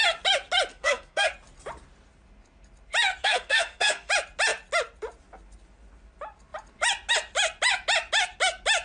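Pomeranian puppy yapping in rapid, high-pitched yips, about four a second, in three bursts with short pauses between them.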